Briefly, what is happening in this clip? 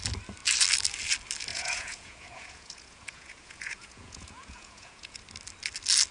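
Pine boughs and needles rustling and scraping against a tree climber.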